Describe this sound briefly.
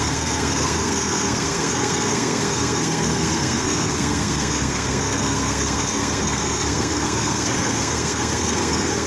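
Tractor-powered wheat thresher running steadily while it threshes wheat: the machine's drum and blower running together with the tractor engine that drives it.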